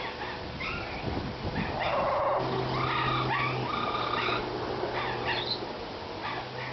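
Black-capped lory giving short, high squeaky calls and chatter in scattered bursts, with one louder, longer call about one and a half seconds in.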